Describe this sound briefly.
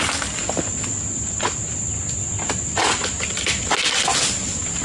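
Irregular crunching and rustling of dry oil palm fronds and debris as the worker moves and brings the long-pole sickle up to the fronds, with a steady high insect drone underneath.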